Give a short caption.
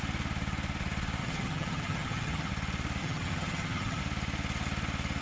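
Small gasoline engine of a Woodland Mills HM122 portable bandsaw mill idling steadily.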